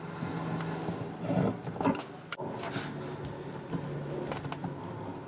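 Water pump pliers gripping and tightening the metal threaded retaining ring over a new mixer-tap cartridge: faint scraping and small clicks, with one sharper click about one and a half seconds in, over a low steady hum.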